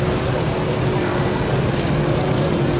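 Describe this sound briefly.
A Lego monorail train's small electric motor running steadily as the train travels along its track, heard up close on board, with a steady whirring tone.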